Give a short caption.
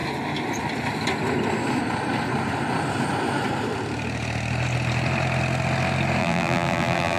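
Diesel tractor engine working in a field, heard against a rough noisy background with scattered clicks.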